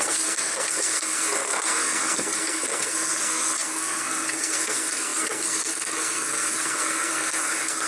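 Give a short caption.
Robot vacuum cleaner running, a steady motor whir with a high whine, broken by frequent short clicks and knocks.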